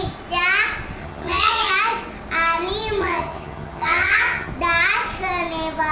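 A young girl's voice in about five short phrases, each rising and falling in pitch, with brief pauses between them.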